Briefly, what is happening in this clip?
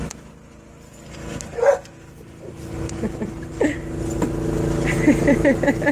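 A dog barking in short bursts.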